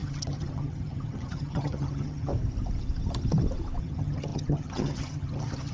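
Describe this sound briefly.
Steady hum of a bass boat's bow-mounted electric trolling motor, with occasional short knocks against the boat.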